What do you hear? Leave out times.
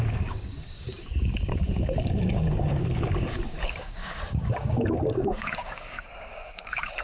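Diver breathing underwater through a regulator.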